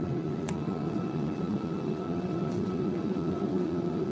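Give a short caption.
Cabin noise of an Airbus A340-600 climbing after takeoff: the steady rumble of its four jet engines and the rushing air, with a faint steady whine.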